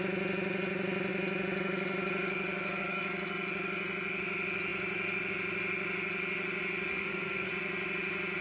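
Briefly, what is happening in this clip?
Old 10-gallon air compressor running steadily, its electric motor driving a single-cylinder piston pump with a constant hum.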